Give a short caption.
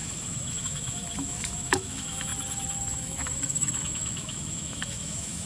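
Insects in swampy scrub at dusk, keeping up a steady high-pitched drone with a faster pulsing chirp now and then.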